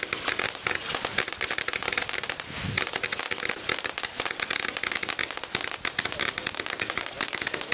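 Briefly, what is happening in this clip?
Assorted Roman candles firing, a dense, unbroken stream of pops and crackles as many shots go off in quick succession.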